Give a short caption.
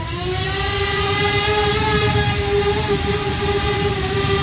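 DJI Spark quadcopter, fitted with propeller guards, climbing after takeoff: its motors and propellers give a steady, faint whining hum.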